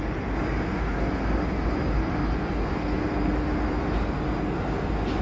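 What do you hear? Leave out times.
Marine diesel engines running steadily: a low rumble with a held hum, under harbour tugboats pushing a container ship to its berth.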